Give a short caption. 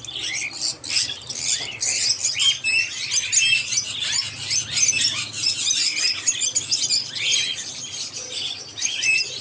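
A dense chorus of many caged birds, small parrots such as cockatiels among them, chirping and calling over one another without pause, with a low steady hum underneath.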